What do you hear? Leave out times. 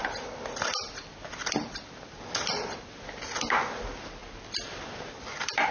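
Scissors snipping a red cabbage leaf into small pieces over a plastic bowl.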